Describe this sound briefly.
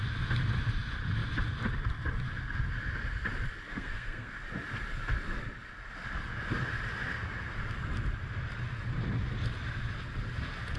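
Wind buffeting the microphone over the rush and spray of water under a windsurf board planing across choppy water.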